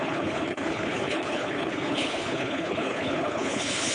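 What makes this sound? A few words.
train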